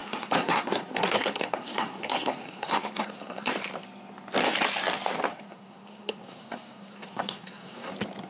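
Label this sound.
plastic bag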